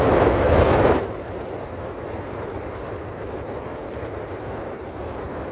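Rushing wind and road noise of a vehicle driving along a road. A louder gust of rushing noise cuts off about half a second in, and a steadier, quieter rush follows.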